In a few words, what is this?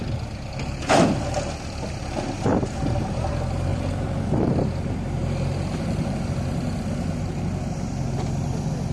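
tractor engine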